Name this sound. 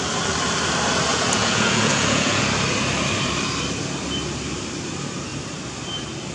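ambient noise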